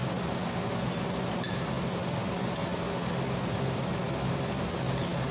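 Tableware clinking lightly on ceramic plates a few times, over a steady low hum.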